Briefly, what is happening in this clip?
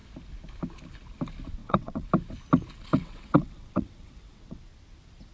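Irregular knocks and taps on a plastic kayak as the standing angler shifts his feet and handles the rod and gear.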